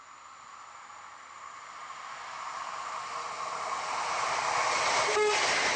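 A Newag 31WE Impuls electric multiple unit approaching and passing at speed, its wheel and running noise growing steadily louder as it closes in. A brief horn blast sounds about five seconds in as it reaches the crossing, the RP1 warning signal.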